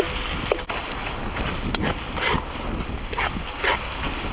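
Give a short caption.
Chillies, onion and spice paste sizzling in oil in a large steel wok, with a metal spatula scraping and clinking against the wok as it stirs, giving a few short ringing scrapes.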